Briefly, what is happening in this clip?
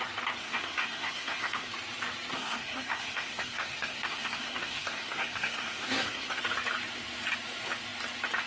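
Steel spoon stirring a thick paste of curd and ground spices in a small steel bowl, with irregular clicks and scrapes of the spoon against the bowl. Behind it runs a steady hiss from onions and tomatoes frying in oil.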